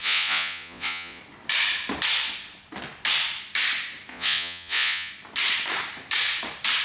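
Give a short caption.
Arnis fighting sticks and a training knife clacking against each other in a fast stick-and-knife sparring drill.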